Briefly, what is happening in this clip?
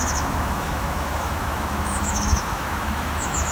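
Outdoor ambience: a low, steady rumble under a soft hiss.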